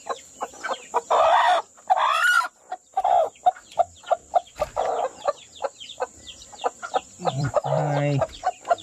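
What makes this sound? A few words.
chicken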